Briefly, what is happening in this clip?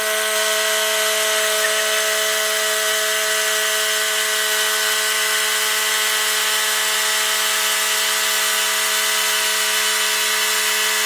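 Mighty Mite band sawmill running under load, its engine holding a steady pitch as the band blade cuts lengthwise through a Sitka spruce log.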